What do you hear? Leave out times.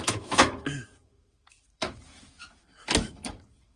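Several separate clunks and knocks from a condenser tumble dryer as its lint filter is pushed back into place and its door is shut.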